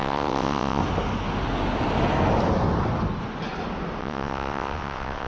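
Wind rushing over a bicycle-mounted action camera's microphone while riding through a road intersection, mixed with road and passing traffic noise. It is loudest in the first half and eases a little about halfway through.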